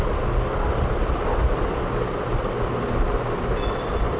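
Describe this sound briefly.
Steady, loud rumbling background noise with no speech, and a few faint clicks and knocks scattered through it.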